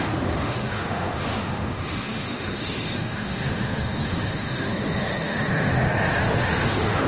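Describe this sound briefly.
Double-stack intermodal freight cars rolling past on curved track: a steady rumble of wheels on rail with some wheel squeal and rail clicks.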